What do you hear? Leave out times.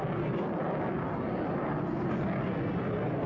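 Lockheed Martin F-22 Raptor's twin F119 turbofan jet engines producing steady jet noise as the fighter climbs vertically in a tail slide manoeuvre.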